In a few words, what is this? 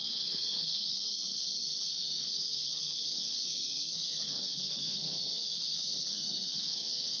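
insects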